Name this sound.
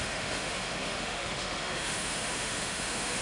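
belt conveyor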